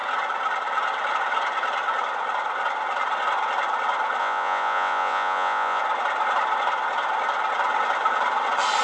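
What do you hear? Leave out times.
Class 47 diesel engine sound from a Coastal DCC sound decoder, played through two tiny 20x20x7 mm megabass speakers in an OO-gauge Bachmann model.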